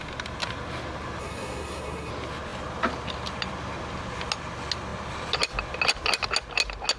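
Sharp metal clicks and knocks from handling an electric mini jackhammer and its chisel bit, a few scattered at first, then a quick irregular cluster near the end, over a steady low hum.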